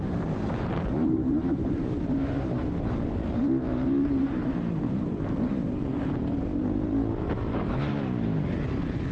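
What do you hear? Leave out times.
Motocross bike engine running hard on the track, heard on board with heavy wind noise on the microphone.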